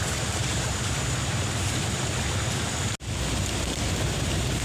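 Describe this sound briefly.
Steady outdoor background hiss with faint scattered ticks.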